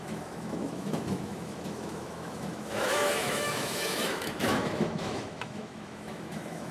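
Scheitfix firewood-cutting machine running steadily as wooden slabs are fed in, with a loud saw cut through the wood about two and a half seconds in that lasts a second and a half, and a shorter burst just after.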